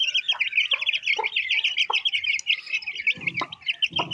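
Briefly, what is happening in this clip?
Aseel chicks peeping continuously in rapid, high chirps as they feed.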